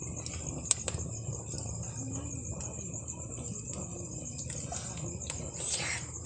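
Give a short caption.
Crickets chirping steadily under faint background voices.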